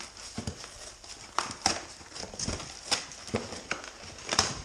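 Cardboard packing inserts being handled and pulled out of a box: a string of irregular hollow knocks and thuds with some scraping of cardboard on cardboard.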